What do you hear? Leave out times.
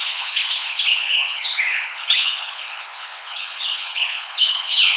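Birds chirping and singing.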